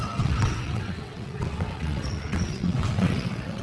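A basketball dribbled on a hardwood gym floor, bouncing several times. Short sneaker squeaks come in over background voices.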